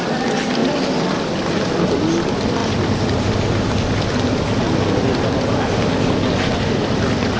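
Indoor swimming pool hall ambience: a steady, echoing wash of water noise from swimmers splashing, with faint indistinct voices.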